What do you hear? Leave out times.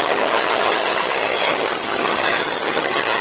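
A freight train of autorack cars rolls past close by, its wheels clacking over rail joints amid steady rolling rumble and faint high flange squeals.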